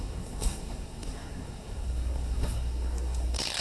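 Tarot cards handled in the hands: a couple of soft taps, then a short rustle of cards being shuffled near the end.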